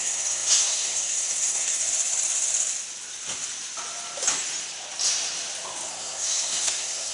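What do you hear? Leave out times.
Chain-link fencing machine running.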